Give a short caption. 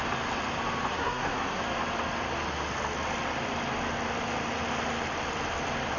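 Heavy diesel earthmoving machinery running steadily.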